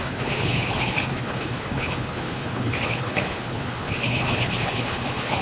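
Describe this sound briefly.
Charcoal pencil scratching on drawing paper in short groups of quick little strokes with brief pauses, as small pine-tree tops are sketched in. Faint.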